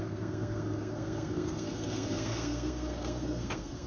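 A small boat's motor running steadily at low speed, with reeds brushing against the hull in the middle and a few sharp clicks near the end.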